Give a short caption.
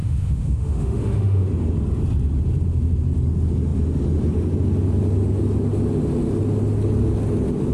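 Turboprop airliner's engine and propeller drone heard inside the cabin during the landing rollout on the runway.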